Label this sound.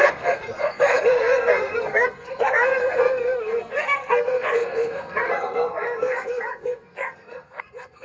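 dog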